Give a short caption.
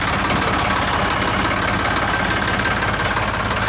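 Tractor diesel engine running steadily.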